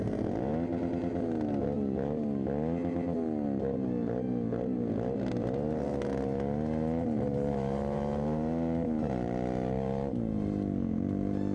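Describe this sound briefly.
Single-cylinder pit bike engine revving up and down over and over while riding, heard from on board.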